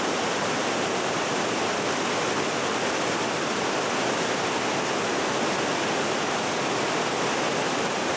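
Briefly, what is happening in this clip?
Small mountain waterfall cascading down a stepped rock face: a steady, even rush of falling water.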